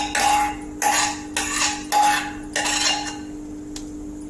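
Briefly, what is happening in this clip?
A metal spoon scraping and clinking against a steel pan as thick cooked coconut jelly mixture is scraped out into a small steel bowl.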